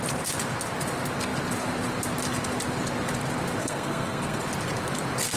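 Small finches pecking and cracking seed at a plastic feed dish: scattered sharp clicks over a steady background hiss, with a quick cluster of clicks near the end.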